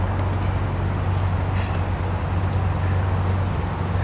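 Steady low rumble of outdoor background noise, with no clear single event standing out.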